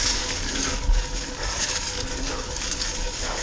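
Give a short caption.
Tyres of a 2018 Giant Stance 2 mountain bike rolling through deep dry fallen leaves: a continuous crunching and crackling.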